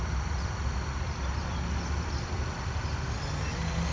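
Outdoor ambience: a low rumble with faint steady high-pitched tones and a few short chirps. A faint rising whine starts near the end.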